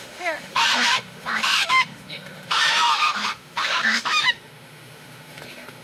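Domestic geese honking, about five loud, harsh honks in quick succession as they are netted.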